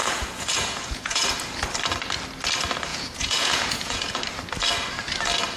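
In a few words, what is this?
pipe cutter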